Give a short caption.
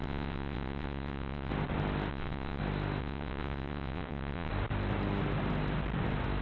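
Racing quadcopter's brushless motors and propellers buzzing steadily, the pitch shifting a little with throttle changes.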